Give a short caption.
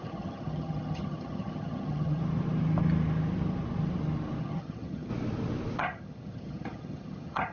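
Kitchen knife chopping on a cutting board.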